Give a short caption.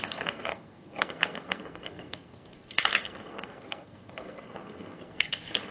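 A plastic ball rolling and clattering through a plastic cat circuit track toy as a cat bats at it: several bursts of rapid clicking.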